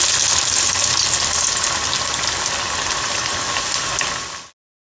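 A chana dal vada sizzling in hot mustard oil in a kadhai, freshly dropped in, the sizzle slowly dying down with a few small crackles. It cuts off suddenly near the end.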